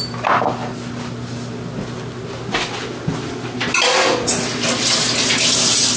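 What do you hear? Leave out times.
Glass bowls and kitchenware being handled on a counter, over a steady low hum.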